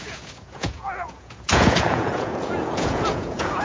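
A couple of sharp knocks, then a sudden loud burst of noise a little under halfway through that carries on, rough and sustained, almost to the end.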